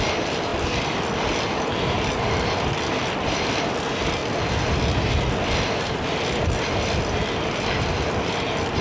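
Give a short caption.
Wind rushing over the microphone of a camera riding on a moving bicycle, with steady road and tyre noise.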